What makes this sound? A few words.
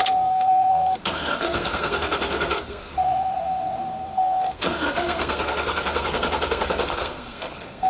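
car engine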